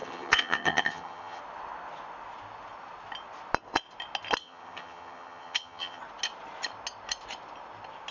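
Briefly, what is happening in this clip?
Kitchen utensils and dishes clinking.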